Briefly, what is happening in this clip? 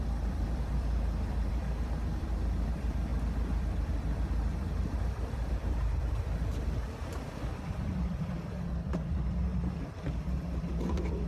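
Small fishing boat's engine running steadily at trolling speed.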